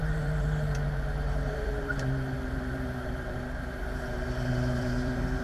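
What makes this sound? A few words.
pushback tug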